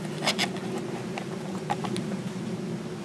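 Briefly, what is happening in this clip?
Spoon scraping and stirring inside a foil-lined freeze-dried meal pouch, the pouch crinkling.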